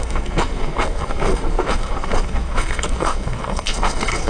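Close-miked chewing of crunchy kimchi: crisp wet crunches, about two or three a second.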